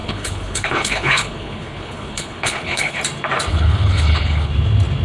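Knife cutting through rolled bread pinwheels and knocking on a wooden chopping board: a scatter of light clicks and taps. A low steady hum comes in about two-thirds of the way through.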